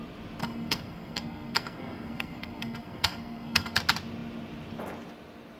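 Computer keyboard keys pressed about a dozen times in an irregular run of sharp clicks, the loudest near the end of the run, over a steady low hum.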